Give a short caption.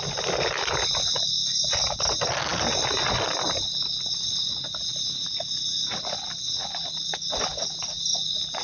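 Insects calling steadily at several high pitches throughout.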